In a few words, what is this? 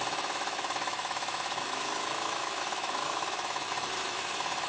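helicopter engine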